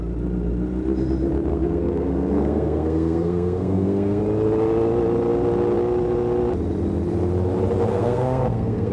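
Honda CBR1000RR's inline-four engine pulling away and accelerating through the gears. Its pitch climbs steadily, then drops at each of three quick upshifts.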